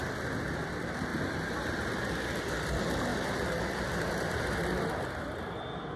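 Electric model trains running on the layout's track: a steady rumble of wheels and motors, dropping a little about five and a half seconds in.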